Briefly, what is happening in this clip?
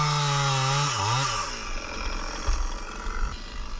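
Stihl two-stroke chainsaw running at full throttle as it cuts through an oak log, its pitch sagging briefly under load a couple of times.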